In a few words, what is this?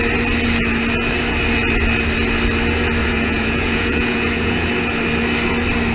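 jet ski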